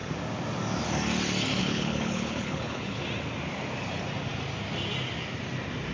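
Street traffic passing close by: motorcycles and a car driving past, a steady engine drone with tyre noise that swells to its loudest about one to one and a half seconds in.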